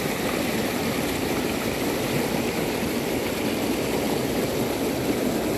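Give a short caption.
Rain-swollen creek rushing and splashing over rocks, a steady, unbroken rush of water.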